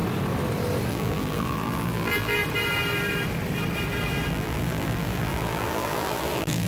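Heavy road traffic passing close by: motorcycles, cars, a motor rickshaw and a bus running, with a steady low rumble. A vehicle horn sounds about two seconds in and toots again briefly about a second later.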